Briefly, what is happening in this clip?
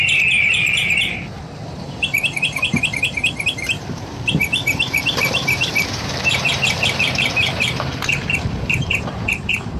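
Small songbirds chirping and trilling over and over.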